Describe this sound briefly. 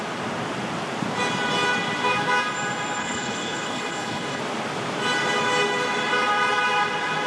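Several car horns honking at once in a road tunnel, held for long stretches with short breaks, their different pitches overlapping, over the steady noise of slow traffic.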